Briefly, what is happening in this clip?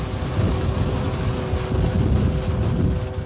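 LMC Sprite tracked snowcat's engine running steadily with a low rumble and a faint steady drone as the machine plows through snow drifts. Wind buffets the microphone.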